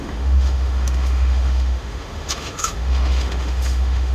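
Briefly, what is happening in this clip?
Close-up eating sounds: chewing fast food, with a few short crisp clicks of food and packaging being handled, over a low rumble that comes and goes in three stretches.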